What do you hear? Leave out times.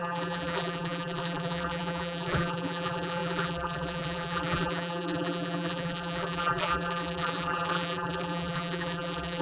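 A metal ice cream scoop knocking while scooping hard ice cream.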